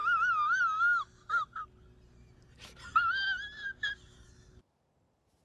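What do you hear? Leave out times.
A high-pitched, wavering wail of a person crying, in two long cries.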